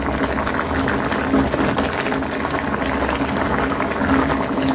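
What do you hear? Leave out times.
Thick tomato gravy boiling in a pan, a continuous bubbling with many small pops and now and then a sharper pop, over a faint steady low hum.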